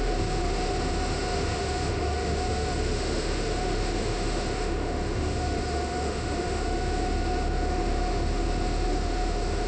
Mitte, Berlin, Germany - schienenschleiffahrzeug
ein schienenschleiffahrzeug der berliner verkehrsgesellschaft faehrt vorbei.
a rails grinding vehicle of the berlin public transport company passing by.
automezzo del trasporto pubblico berlinese che trascina binari del tram.